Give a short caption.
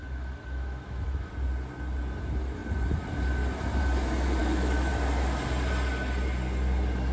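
Class 158 diesel multiple unit approaching along the platform.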